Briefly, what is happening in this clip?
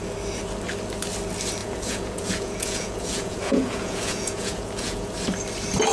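Occasional sharp clinks and knocks of things at a kitchen sink.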